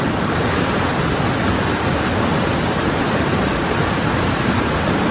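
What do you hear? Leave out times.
Mountain stream flowing steadily: an unbroken, even wash of water sound.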